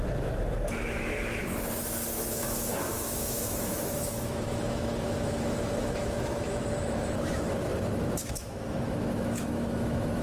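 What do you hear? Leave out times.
Car assembly-line machinery running.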